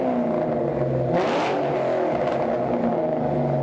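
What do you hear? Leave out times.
2003 Mustang SVT Cobra's supercharged 4.6-litre V8 idling through a MAC 3-inch cat-back exhaust.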